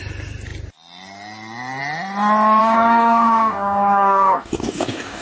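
A cow mooing: one long moo of about three and a half seconds that rises in pitch at the start, holds, breaks briefly and then falls away. Before it there is a steady low background hum.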